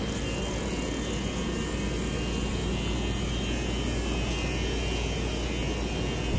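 Steady city-street background drone: a low, even hum with faint traffic rumble. A lower rumble swells up near the end.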